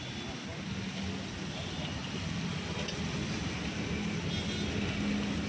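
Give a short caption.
Road traffic, with a vehicle engine running close by.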